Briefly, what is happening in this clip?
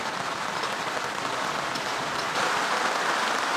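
Steady heavy rain falling, an even dense hiss, with a few light clicks and knocks.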